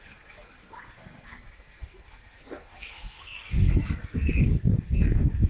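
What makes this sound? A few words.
wind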